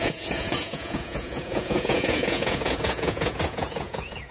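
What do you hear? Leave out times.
A Coaster commuter train rolls along the platform and away, its wheels clattering on the rails.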